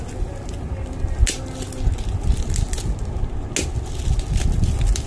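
Plastic bubble wrap crinkling and crackling as it is cut and pulled open with a box cutter, with scattered sharp clicks, the two loudest about one and three and a half seconds in.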